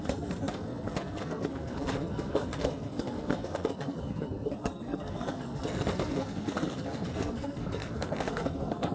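Firecrackers going off in a burning shop: dense, irregular crackling and sharp pops, many a second, over a steady low noise.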